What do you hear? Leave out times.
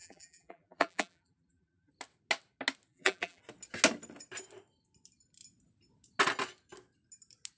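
Metal kitchen utensils clinking and knocking together as they are handled, in an irregular run of sharp clinks.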